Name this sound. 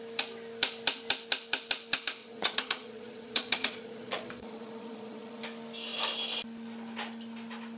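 hammer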